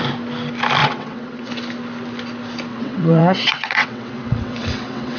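Small plastic makeup items and a brush cover being handled, with a few sharp clicks and rattles about half a second in and again around three seconds in, over a steady low hum.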